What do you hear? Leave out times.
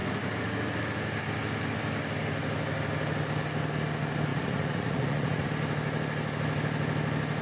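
Caterpillar diesel generator set running loud and steady at its governed 1500 rpm, the speed for 50 Hz output.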